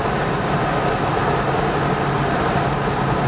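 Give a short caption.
Steady engine and tyre drone heard from inside a car's cabin while cruising on a highway.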